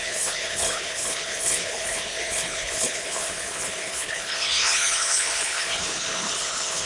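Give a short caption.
Small angle grinder with a red abrasive disc running with a constant whine while it grinds down weld beads on a steel exhaust tube. Cleaning up the welds.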